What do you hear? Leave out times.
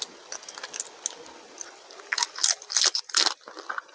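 Close-miked mouth sounds of eating a curried prawn.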